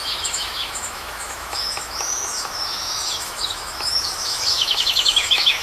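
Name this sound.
songbird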